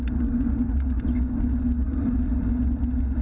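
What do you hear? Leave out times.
Steady low rumble of wind and road vibration on a bicycle-mounted action camera as the bike rolls along a paved lane, with scattered small clicks and ticks of rattle. Motor traffic runs alongside.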